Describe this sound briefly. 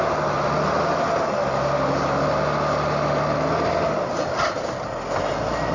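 Diesel engine of an Amkodor 2661-01 forwarder running as the log-laden machine drives through the forest.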